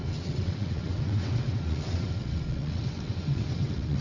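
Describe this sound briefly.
Container flat wagons of a KiwiRail freight train rolling past: a steady rumble of steel wheels on rail with a few sharp clacks.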